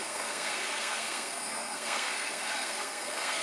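Propane hand torch burning with a steady hiss as its flame heats a galvanized steel wire.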